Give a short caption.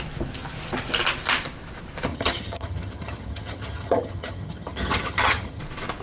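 Cardboard parcel box being opened by hand: irregular scrapes, small rips and taps of corrugated cardboard.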